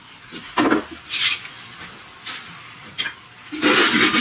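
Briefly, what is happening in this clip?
Pencil scratching as it traces letters through a template onto a slate slab, in a few short strokes.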